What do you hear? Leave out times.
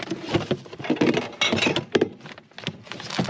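Portable camping fridge being opened and a glass beer bottle taken out: a busy run of clicks, knocks and rattling bottles.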